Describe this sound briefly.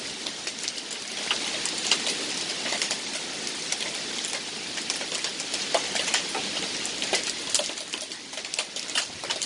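Steady heavy rain, with a dense patter of individual drops striking close by.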